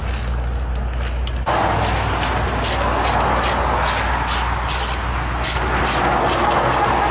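A truck engine idling steadily with a low drone. About one and a half seconds in, a louder even hiss joins it, with faint scattered clicks.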